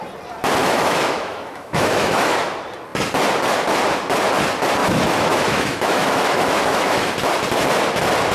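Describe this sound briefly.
A string of firecrackers going off in rapid, dense cracks.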